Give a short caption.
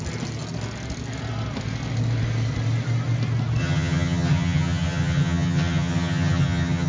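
Monster truck engines running at low speed, a deep steady rumble as the trucks roll past one after another.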